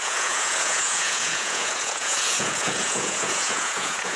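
Ice hockey skates scraping and carving across rink ice in a steady hiss, with a stretch of low irregular rumbling from about two and a half to four seconds in.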